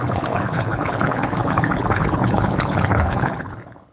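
Chicken curry bubbling in the pan: a steady crackle of small pops that cuts off suddenly near the end.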